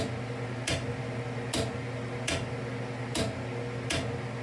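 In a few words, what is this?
flasher relay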